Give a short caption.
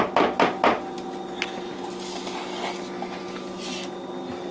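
A knife knocking and scraping against a plastic tub of vanilla frosting as the frosting is scooped into a mixing bowl.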